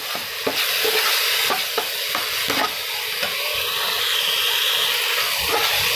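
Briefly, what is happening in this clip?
Onion, garlic and ginger paste sizzling in hot oil in a metal kadai while a steel spatula stirs it, with frequent clicks and scrapes of the spatula against the pan.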